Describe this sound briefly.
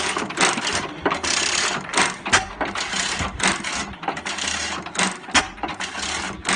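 12 hp Sattley throttle-governed single-cylinder stationary engine running slowly on propane.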